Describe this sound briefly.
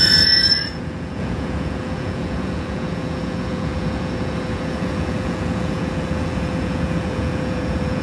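EH500 electric locomotive and its freight train.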